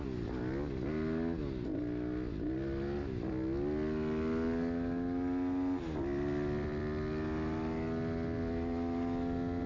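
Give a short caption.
A 140 cc four-stroke pit bike engine with a Scalvini exhaust, heard from on the bike while riding.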